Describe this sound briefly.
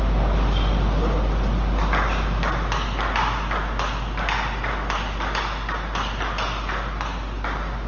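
Table tennis ball clicking off paddles and the table in runs of quick strokes, with pauses between points.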